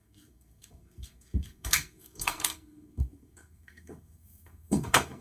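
Handling noise as the degauss coil cable is unplugged at its plastic connector and pulled free of a CRT monitor's chassis: scattered light clicks and knocks of plastic and wire. The loudest come about two seconds in and again near the end.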